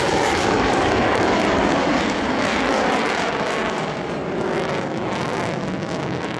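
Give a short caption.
Lockheed Martin F-35 Lightning II's single Pratt & Whitney F135 jet engine as the fighter manoeuvres overhead: loud, continuous jet noise whose tone sweeps up and down as it passes.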